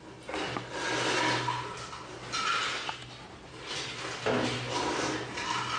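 A dog's rasping, congested breathing: a few slow, noisy breaths, each with a low buzz and a faint whistle.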